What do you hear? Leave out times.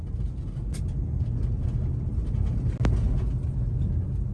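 Steady low rumble of a car driving over a rough, unsealed construction road, heard from inside the cabin.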